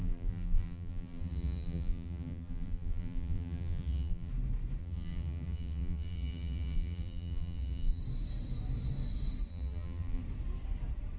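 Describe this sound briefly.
Interior of a local diesel train running, a steady low rumble from the wheels and underfloor.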